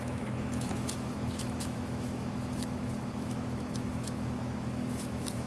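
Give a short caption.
Hens pecking at spinach leaves on bare dirt: scattered soft pecking ticks.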